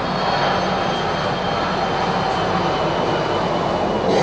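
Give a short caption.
Steady hiss and low hum of an old, worn film soundtrack.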